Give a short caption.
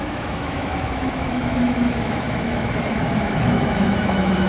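Subway train running into an underground station platform.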